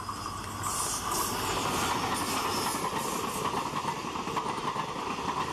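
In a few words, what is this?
train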